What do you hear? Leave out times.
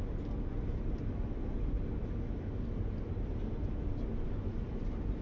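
New York City subway Q train heard from inside the car as it runs: a steady low rumble with faint clicks and rattles over it.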